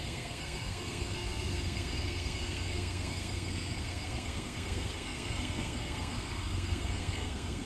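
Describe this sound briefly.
Steady low rumble of a Union Pacific diesel locomotive's engine running.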